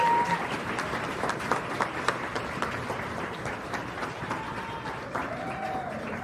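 Audience applauding, the clapping fading gradually, with a few voices calling out over it.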